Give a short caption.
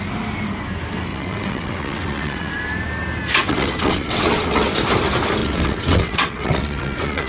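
Automated side-loader garbage truck's diesel engine running as it pulls up.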